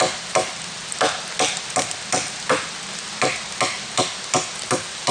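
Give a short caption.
Solognac Sika 130 Grip fixed-blade knife chopping into a green branch about 5–6 cm thick.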